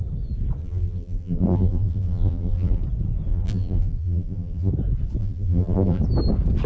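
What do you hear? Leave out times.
Wind buffeting the camera microphone on open water: a heavy, gusty rumble that swells and eases throughout.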